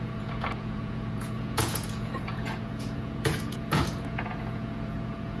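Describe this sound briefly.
A few sharp clicks and taps as cookie dough is handled with a spoon over a small ceramic dish and set on a metal baking sheet.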